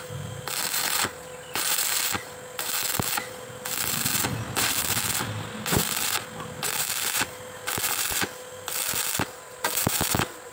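Stick welding arc crackling and hissing in short bursts, about one every second, as the electrode is struck and broken off in a stitch pattern along a laid-in filler rod. Near the end an angle grinder spins up with a rising whine that levels off into a steady run.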